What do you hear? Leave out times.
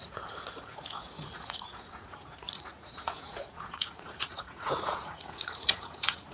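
Two people eating rice and egg curry with their hands: wet mixing of rice and curry, chewing and lip smacks in short irregular bursts.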